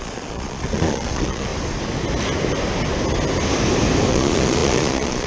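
Ocean surf breaking and washing up the beach, building over the first few seconds and easing near the end, with wind buffeting the microphone.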